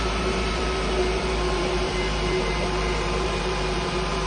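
2008 Nissan Sentra 2.0-litre four-cylinder engine idling steadily with a rattle from the right side of the engine: the belt tensioner's idler pulley jiggling on a damaged bearing.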